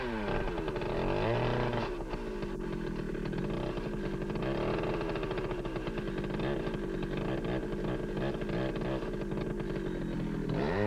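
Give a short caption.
Two-stroke chainsaw cutting into a hickory log, revving high while it bites and dropping back several times between passes.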